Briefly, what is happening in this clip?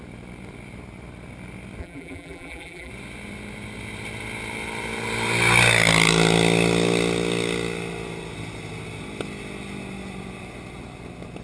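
Suzuki LT-Z400 QuadSport ATV with a Motoworks SR4 slip-on exhaust, its single-cylinder engine passing by at speed.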